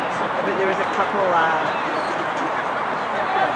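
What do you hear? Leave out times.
Indistinct shouts and calls from soccer players on the pitch, scattered over a steady background hiss of outdoor noise.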